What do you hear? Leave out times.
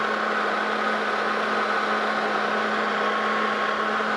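Metal lathe running while a threading tool takes a first pass on an 8-threads-per-inch Acme thread in a long, thin shaft.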